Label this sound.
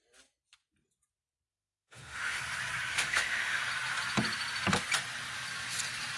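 pistol handling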